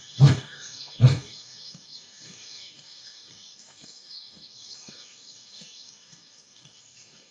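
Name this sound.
lion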